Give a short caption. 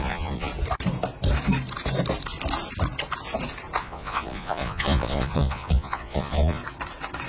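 Bully-breed dog eating soft mashed food from a bowl, close to a microphone: continuous irregular wet chewing and smacking, with a few louder sharp clicks now and then.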